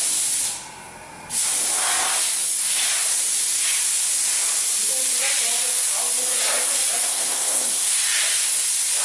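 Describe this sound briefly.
Compressed-air blow gun on an air hose hissing steadily as it blasts fine dust off a car's body.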